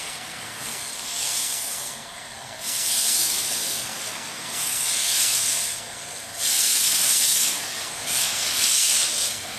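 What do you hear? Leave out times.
A 140-year-old 4-4-0 steam locomotive getting under way with its cylinder cocks open, steam hissing hard.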